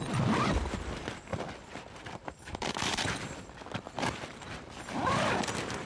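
Heavy canvas tent fabric crackling and rustling as it is lifted and handled, in three swells, with boots crunching on snowy, bark-strewn ground.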